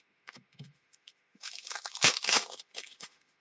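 Hockey trading cards and their wrapping being handled: a few light clicks, then from about a second and a half in a couple of seconds of crinkly rustling and cracking.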